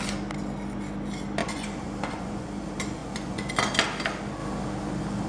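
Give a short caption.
Steel spatulas scraping and clinking on the frozen steel plate of a rolled-ice-cream pan, over a steady low hum from the pan's refrigeration unit.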